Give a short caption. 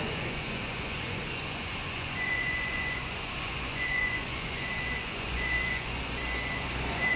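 Toyota Alphard power tailgate closing on its own.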